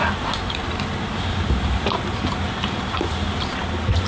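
Eating sounds of people spooning ice cream: soft mouth sounds with scattered short clicks of metal spoons, a sharper click about two seconds in, another about three seconds in, and a few near the end.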